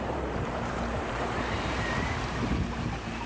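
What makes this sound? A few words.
waves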